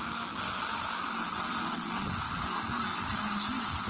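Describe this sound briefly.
FM radio receiver hissing with static on a weak or empty frequency, a steady even hiss with faint broken sound underneath. It starts and stops abruptly as the tuning changes.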